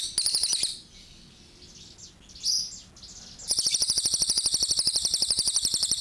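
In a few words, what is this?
crested jay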